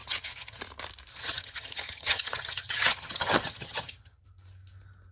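Foil wrapper of a 1994-95 NBA Jam Session trading card pack crinkling and tearing as it is handled and opened by hand, dense crackles for about four seconds that then die away.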